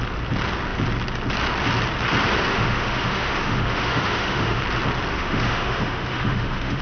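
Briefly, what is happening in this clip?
Heavy rain beating steadily on a car's roof and windshield, heard from inside the cabin, with a low steady hum from the moving car underneath.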